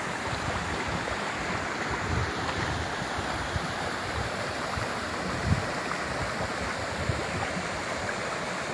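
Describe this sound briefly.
Water rushing over a small cascade and running along a shallow stream channel.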